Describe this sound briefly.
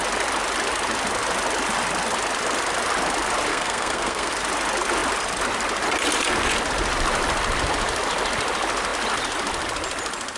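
Steady rushing of a river flowing, with a few faint bird chirps and several sharp clicks scattered through, some in quick pairs or threes.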